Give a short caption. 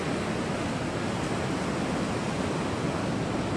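Breaking ocean surf and rough sea water, a steady loud rush of waves.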